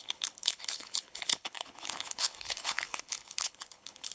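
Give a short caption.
Plastic wrapper of a 2010 Topps Series 2 baseball card pack crinkling and tearing open in the hands, a dense, irregular run of crackles.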